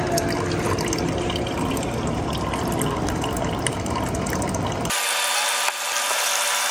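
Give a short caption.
Fetco coffee brewer dispensing brewed coffee in a steady stream into a glass decanter: a continuous hiss of pouring liquid with faint steady whines from the machine.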